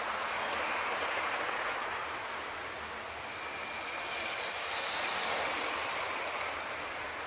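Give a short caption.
00 gauge model trains running on carpet-laid track: the whirr of their electric motors and the rattle of their wheels on the rails, swelling as each train passes close and easing as it moves away, several times over. A faint high motor whine rises at some passes.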